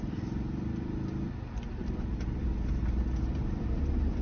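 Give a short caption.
Car driving on an unpaved, dusty road.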